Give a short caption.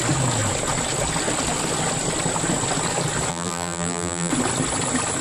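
Shallow ditch water trickling and splashing over a small drop, a steady running sound. A steady high-pitched tone runs behind it, and a few short low sounds fall in pitch.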